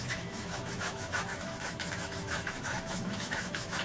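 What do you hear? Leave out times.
Utility knife blade shaving and cutting a block of styrofoam, a run of short, irregular scraping strokes as the edge is chamfered bit by bit.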